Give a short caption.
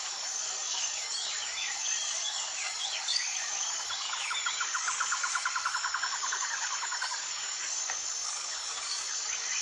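Insects chirping: a steady high pulsing trill.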